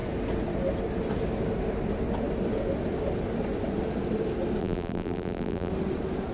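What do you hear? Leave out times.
City trams running on street track, with steady rolling noise and a faint hum.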